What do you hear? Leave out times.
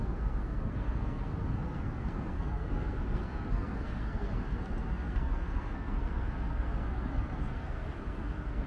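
City street traffic noise.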